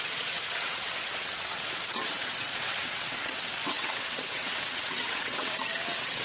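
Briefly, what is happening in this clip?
Hot cooking oil sizzling steadily in a metal pan and wok as fish and vegetables fry, with a few light clicks of a metal spatula against the pan.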